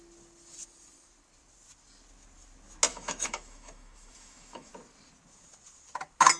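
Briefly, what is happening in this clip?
Sharp metal clinks and knocks from parts and tools being handled as the EGR valve is worked off the engine, about five distinct strikes, a few of them ringing briefly, with light rubbing between.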